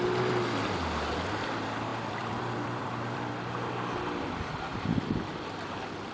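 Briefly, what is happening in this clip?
Jet ski engine running at low speed, pushing slowly through the water.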